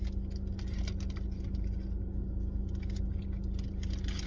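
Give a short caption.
Close chewing and mouth clicks of someone eating a burger, with crackles and rustles.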